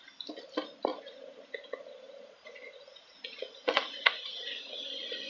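Goat eating shaved carrots from a plastic feeder: faint, scattered crunches and clicks of her mouth in the bin, with two sharper clicks about three and a half seconds in.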